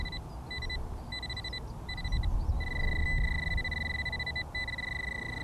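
Nokta Accupoint pinpointer beeping in short, rapid bursts as it is swept through the dug soil, then sounding an almost unbroken steady tone from about three seconds in: it is signalling a metal target close to the probe.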